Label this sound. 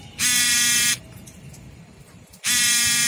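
warning signal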